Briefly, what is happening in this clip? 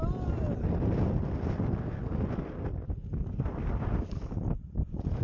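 Wind rushing over the microphone and BMX tyres rolling on the track surface as the bike is ridden at speed.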